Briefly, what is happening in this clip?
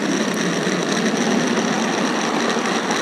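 Model train running along the layout's track: a steady mechanical whirring with fine, rapid clicking from the wheels and running gear.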